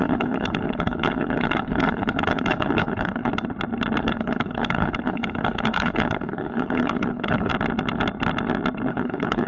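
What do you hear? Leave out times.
Mountain bike ridden fast along a forest dirt trail, heard from a camera carried on the bike or rider: a loud, steady rush of wind and rolling noise with frequent knocks and rattles as the bike jolts over bumps.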